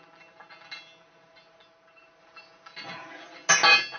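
A wheel and metal washer being fitted onto a steel axle bar, clinking metal on metal: faint light clicks at first, then a louder rattle about three seconds in and two sharp clinks near the end.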